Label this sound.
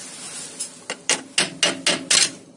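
wrench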